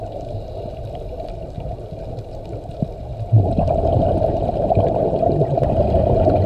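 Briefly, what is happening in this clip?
Scuba regulator breathing recorded underwater.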